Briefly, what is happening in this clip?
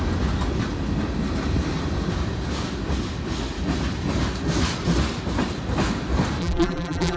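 Freight train cars rolling past close by: a steady low rumble with wheels clicking over the rail joints.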